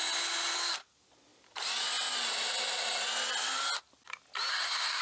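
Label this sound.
cordless drill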